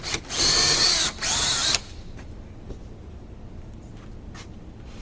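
Cordless drill running as it bores a hole into a wall for about two seconds, with a brief dip partway through, then stopping.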